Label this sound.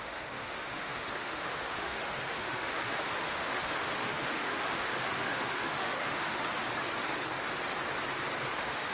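rushing water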